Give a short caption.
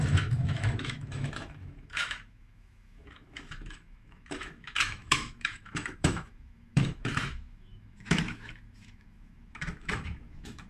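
Plastic Lego Duplo pieces clicking and knocking as they are handled and snapped together on a table, a string of sharp, irregular clicks.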